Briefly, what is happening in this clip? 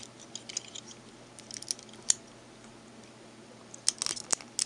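Plastic clicks and light rattling from a Transformers action figure being handled as its leg and knee joints are bent and posed. Single sharp clicks here and there.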